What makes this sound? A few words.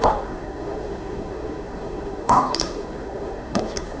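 sandpaper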